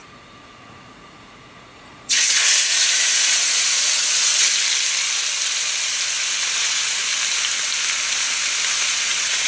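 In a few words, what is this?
steak sizzling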